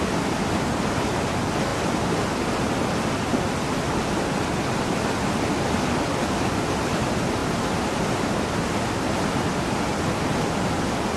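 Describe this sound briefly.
Mountain stream cascading over boulders in a small waterfall: a steady, even rush of water.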